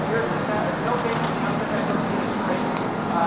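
Hoofbeats of thoroughbred racehorses galloping on a dirt track, with indistinct voices in the background.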